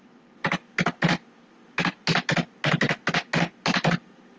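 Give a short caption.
Computer keyboard typing: a few scattered keystrokes.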